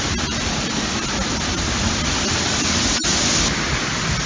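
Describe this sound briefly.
Steady rushing noise of a boat moving through a sea covered in floating pumice stone, swelling and easing slowly.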